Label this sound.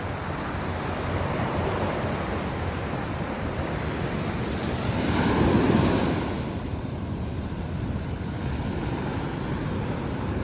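sea waves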